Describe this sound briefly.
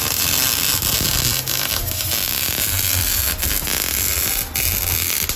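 MIG welder crackling steadily as a bead is run on a car's exhaust pipe, broken by short pauses in the arc.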